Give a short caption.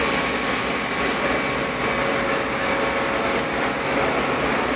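Crawler crane's diesel engine running steadily as it holds and moves a heavy heat exchanger shell on the hook.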